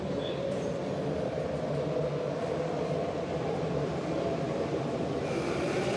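A field of small dirt-track race cars running together around an indoor oval, their engines making a steady, dense drone of several overlapping pitches that echoes in the enclosed arena. A brief louder, hissier swell comes about five and a half seconds in.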